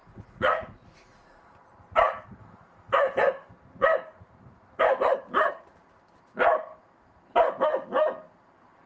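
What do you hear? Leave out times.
Bedlington terrier puppy barking over and over, in single barks and quick runs of two to four, wary of a small snowman.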